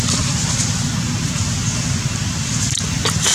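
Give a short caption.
Steady low rumble of a motor vehicle engine running.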